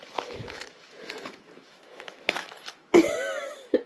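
An overstuffed wallet being handled and pushed shut: faint rustling with a few sharp clicks. Near the end comes a short, loud vocal sound, a grunt or exclamation rather than words.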